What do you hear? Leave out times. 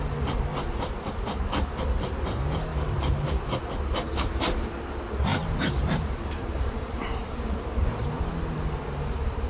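Honeybees buzzing around an open hive: a steady low hum.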